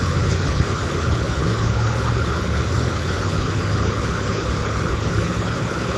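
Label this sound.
road traffic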